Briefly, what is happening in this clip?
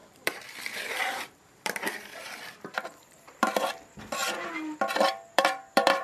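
A perforated metal spoon scraping mashed pumpkin off a metal tray into a steel mixing bowl: a run of scrapes and knocks.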